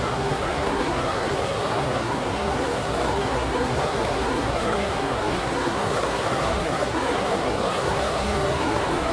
Concrete man-made waterfalls. Recorded with Zoom H2n (XY, gain on 10, on a small tripod, handheld) from the northern bank.
Koprivničko-križevačka županija, Hrvatska, 21 March 2021